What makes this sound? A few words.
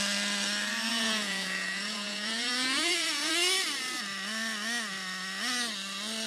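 nitro RC engine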